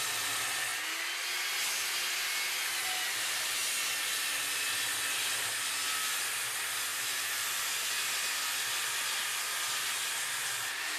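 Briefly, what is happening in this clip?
A cheap table saw with a new ripping blade ripping a long plank of dense black locust: a steady motor whine over the hiss of the cut. The pitch sags slowly under the load.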